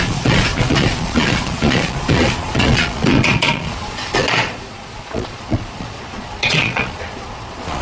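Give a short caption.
Fried rice with green peas being stir-fried in an iron wok: it sizzles while a metal ladle scrapes and clacks against the wok in quick, repeated strikes.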